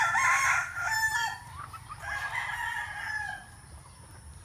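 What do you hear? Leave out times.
Young gamefowl stags crowing.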